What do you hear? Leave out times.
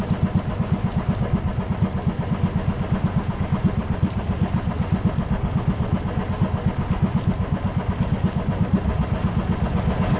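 Small engine of a motorized outrigger boat running steadily, a fast even chugging that does not change in speed.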